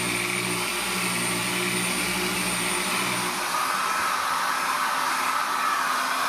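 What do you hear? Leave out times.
Handheld wet angle grinder running with a stonemason's polishing stone, polishing aragonite. A steady motor whine with rushing noise.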